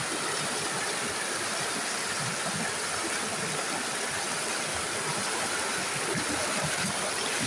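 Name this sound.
stream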